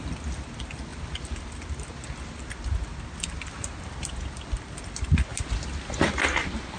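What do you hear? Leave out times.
Footsteps crunching over grit and debris on a concrete floor.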